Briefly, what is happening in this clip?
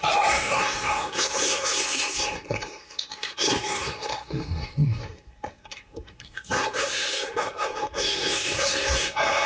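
Close-miked eating sounds: wet chewing and meat being pulled apart by hand from a braised head in sauce. The sounds come in uneven bouts with short pauses between them.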